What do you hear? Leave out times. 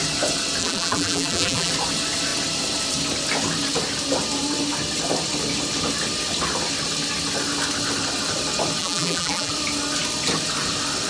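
Shower running: a steady hiss of water spraying from the shower head and splashing in a tiled stall, with scattered small ticks of drops. Under it, a faint steady hum of an electric toothbrush in use.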